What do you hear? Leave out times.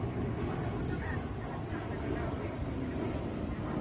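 Outdoor street ambience: a steady low rumble with faint voices in the background.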